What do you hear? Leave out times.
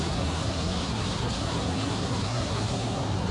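Water pouring over a low dam spillway into the river: a steady, unbroken rush.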